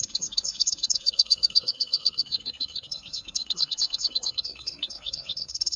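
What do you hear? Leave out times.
A caged finch singing.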